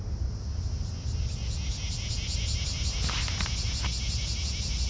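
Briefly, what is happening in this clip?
Summer insects chirping in a steady, fast, even pulse over a low background rumble.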